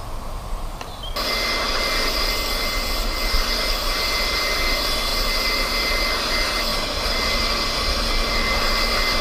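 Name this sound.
grass shears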